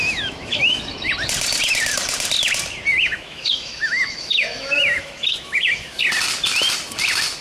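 Airsoft rifles firing rapid full-auto bursts: one long burst about one and a half seconds in, and two shorter ones near the end. Birds chirp throughout.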